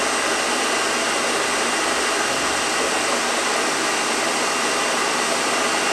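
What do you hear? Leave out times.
Airless paint sprayer flushing clean water through its hose, the gun triggered into a bucket: a loud, steady hiss of water jetting from the gun.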